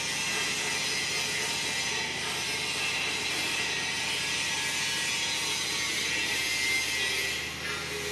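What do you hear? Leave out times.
Clay brick making machine running with a steady, hissy mechanical noise that barely changes.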